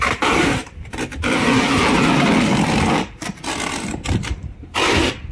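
Wide adhesive tape being pulled off its roll in noisy strips as it is stretched across a person and a wall: a short broken pull, then one long pull of about a second and a half, then another short pull near the end.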